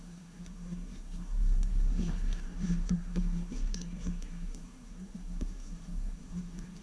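Hand-handling noise from a plastic ducted micro-quadcopter frame: small clicks and scratches of fingers and plastic parts being pressed and worked together, busiest from about two seconds in until halfway through, over a steady low hum.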